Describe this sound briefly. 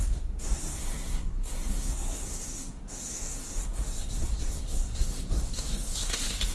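Aerosol spray-paint can hissing in repeated bursts of varying length, stopping and starting as a graffiti fill is sprayed onto a wall.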